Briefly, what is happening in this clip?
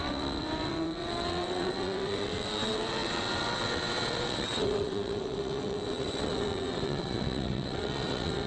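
Onboard sound of a 2013 Kawasaki ZX6R's inline-four engine through a Hindle full exhaust.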